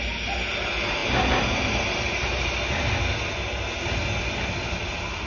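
Container wagons of a freight train rolling past close by: a steady rumbling hiss of wheels on rail that cuts off abruptly at the end.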